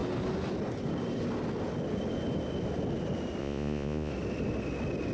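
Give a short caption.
Triumph Sprint ST 1050's three-cylinder engine pulling as the motorcycle accelerates.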